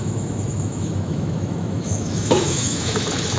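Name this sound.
frying oil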